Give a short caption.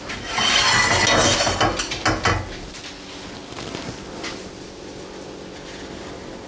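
Kitchen handling sounds.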